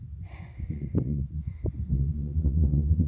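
Wind rumbling on the microphone, with three faint brief high calls in the background. No distant boom stands out.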